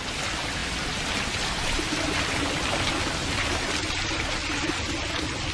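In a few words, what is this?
water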